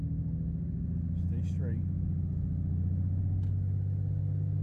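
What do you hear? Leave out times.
A Ram pickup's Cummins diesel with a straight-pipe exhaust, heard from inside the cab. It drones low while cruising.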